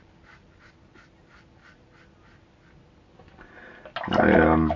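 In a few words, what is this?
razor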